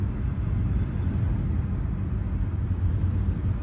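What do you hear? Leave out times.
CSX freight train's cars rolling past a level crossing, a steady low rumble heard from inside a stopped car.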